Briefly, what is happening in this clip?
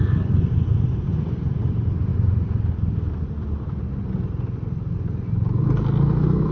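Honda Vario 125 scooter riding slowly in traffic.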